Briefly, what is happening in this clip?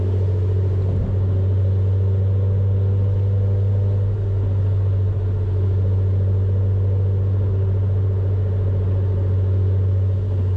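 Honda Civic EK coupe cruising, heard from inside the cabin: a steady low engine and road drone.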